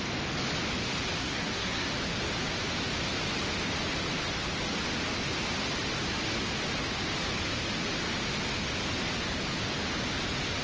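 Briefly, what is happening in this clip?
Steady, loud rush of wind over a camera mounted on the wing of a light aircraft in flight, with no engine tone standing out.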